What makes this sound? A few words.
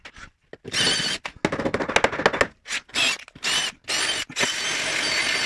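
drill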